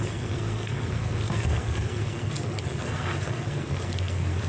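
Pot of pancit molo soup bubbling on the stove while a utensil stirs through the broth and vegetables, with a short knock of the utensil against the pot about one and a half seconds in.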